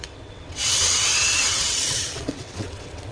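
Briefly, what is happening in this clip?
Ideal ID EDS10N corded electric screwdriver drill running with no load in about ten short bursts on its variable-speed trigger, the motor spinning up at each squeeze and winding down at each release.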